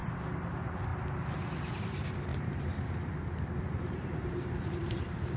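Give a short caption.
Insects trilling steadily on one high pitch, over a low, even background hum.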